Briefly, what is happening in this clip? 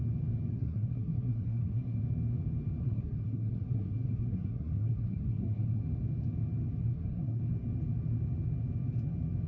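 Steady in-cabin noise of a Boeing 777-200ER airliner in flight: a loud, even low rumble of engines and airflow, with a faint steady high whine over it.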